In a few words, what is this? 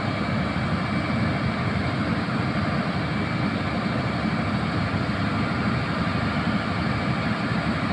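drilling rig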